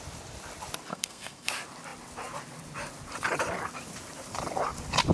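Giant Schnauzer playing in deep snow: dog breathing sounds and scattered short scuffs as it plunges and burrows through the snow.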